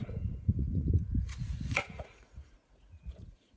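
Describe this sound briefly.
Chef's knife slicing an onion on a wooden cutting board: sharp knocks of the blade meeting the board, a few spaced strokes first.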